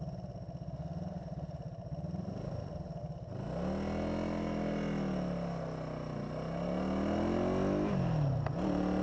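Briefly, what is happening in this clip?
Vintage Honda motorcycle engine heard from on the bike, pulling away and accelerating up through the gears: the revs climb and drop back at each of four upshifts.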